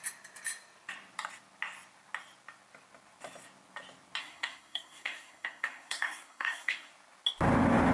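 Wooden spoon tapping and clinking softly against a glass jug and a honey jar, a string of light irregular clicks as honey is spooned into water and stirred. Near the end a steady, louder noise with a low hum starts suddenly.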